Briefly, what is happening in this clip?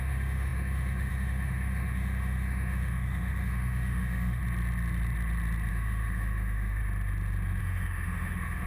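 Motorcycle engine running at a steady cruise, heard from an onboard camera with wind rushing over the microphone.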